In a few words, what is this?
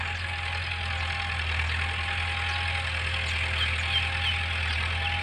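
tractor engine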